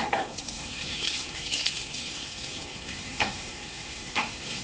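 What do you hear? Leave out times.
Hot oil sizzling steadily in a frying pan, with a wooden spatula scraping and knocking against the pan several times as fried fish is lifted out.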